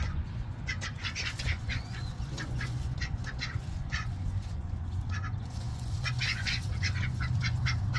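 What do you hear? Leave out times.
Ducks quacking in quick runs of short calls, over a low steady hum.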